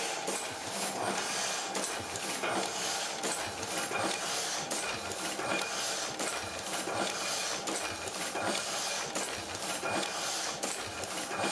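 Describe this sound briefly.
Heidelberg Windmill platen letterpress running, its gripper arms and platen cycling in a steady rhythmic clatter of clicks and clanks over a constant machine hum.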